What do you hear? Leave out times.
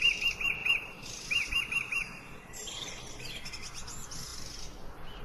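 Songbirds chirping and singing: many short whistled calls and quick up-and-down notes.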